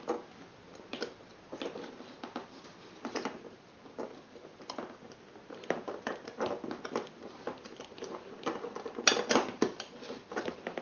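Handling noise of electrical cables and wires being worked into a metal switch back box: scattered light clicks, scrapes and rustles of the wires against the box, with a louder clatter a little past the middle.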